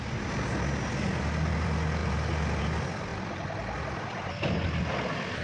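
Heavy diesel engines of a crawler bulldozer and a tipper truck running under load, a steady low hum whose note shifts about halfway through. A sharp knock comes near the end.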